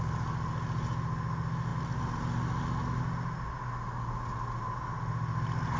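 A Chevrolet Impala's engine running steadily while the car cruises, heard from inside the cabin, with a steady higher hum of road and wind over it. There is one brief sharp noise near the end.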